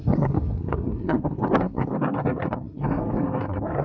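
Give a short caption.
Wind buffeting a phone's microphone in uneven gusts, a loud low rumble with many short surges.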